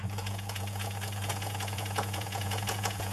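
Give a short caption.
Electric domestic sewing machine stitching through layered fabric in three runs.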